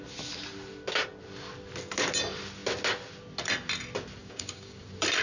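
Metal surgical instruments and syringes clinking and clicking against a steel instrument tray: a dozen or so sharp clinks spread through, some ringing briefly. A faint steady low hum runs underneath.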